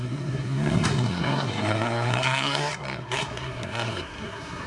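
Motor vehicle engine accelerating on the road, its note climbing in pitch over about two seconds, then dropping away about three seconds in.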